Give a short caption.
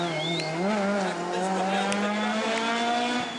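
Rally car engine revving unevenly as the car slides through a tight turn, with a brief tyre squeal.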